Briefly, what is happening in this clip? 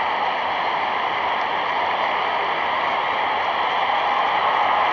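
Steady, even hissing noise on an old, narrow-band film soundtrack, with no distinct cheers, whistles or kicks standing out.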